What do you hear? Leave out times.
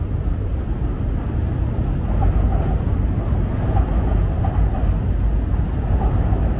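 Chicago 'L' elevated train crossing a steel bridge.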